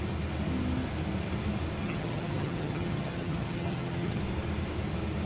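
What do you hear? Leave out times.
Steady rushing kitchen background noise with a few faint light ticks as a wooden spatula stirs thickening milk in an aluminium pot.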